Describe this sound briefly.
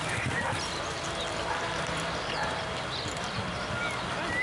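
Hoofbeats of a pony cantering on grass turf, soft uneven thuds.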